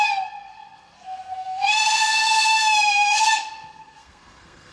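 Steam whistle of a Bavarian S 3/6 steam locomotive: a blast that sags in pitch as it shuts off just after the start, then a second blast of about two seconds that begins on a softer, lower note, swells, and sags again as it closes.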